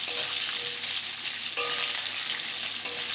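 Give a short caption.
Potato and pumpkin pieces sizzling in hot mustard oil in a steel wok.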